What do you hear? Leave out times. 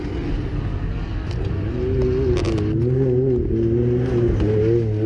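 Off-road buggy engines revving hard, their pitch climbing and dropping over and over with the throttle.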